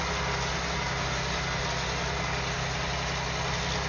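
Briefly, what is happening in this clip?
All-terrain vehicle's engine running loudly.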